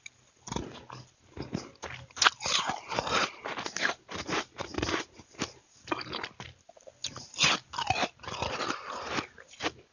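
Soft crunching and chewing of snowball shaved ice in the mouth, close-miked, in irregular clusters of crisp crunches that thin out near the end.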